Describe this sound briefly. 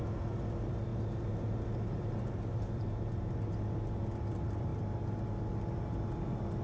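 Single-engine light aircraft's piston engine and propeller running steadily at takeoff power through the ground roll, liftoff and climb, heard from inside the cockpit.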